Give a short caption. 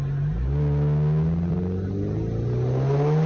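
Tuned Volkswagen Golf R's turbocharged four-cylinder engine, heard from inside the cabin, accelerating hard through the gears.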